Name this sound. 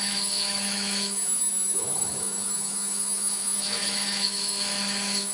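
CNC router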